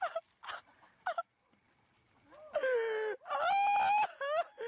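A young man's voice giving short yelps, then long, loud wailing yells from about three seconds in, the first sliding down in pitch: cries of shock after breaking through thin ice into freezing water.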